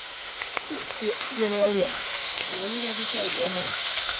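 Fish frying in hot oil in a cast-iron pot, a steady bubbling sizzle. A low voice, without clear words, is heard briefly about a second in and again near the three-second mark.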